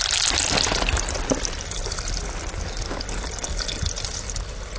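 Shrimp tempura frying in hot oil in a cast-iron pot, crackling and sizzling, fading over the first second or two to a quieter steady hiss with a few faint ticks.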